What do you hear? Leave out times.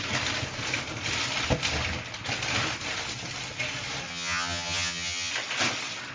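A plastic bag crinkling and rustling as frozen chicken wings are handled.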